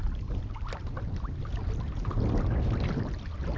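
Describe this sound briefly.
Wind blowing hard across the microphone with a steady low rumble, over the irregular splashes and knocks of a canoe being paddled into the wind.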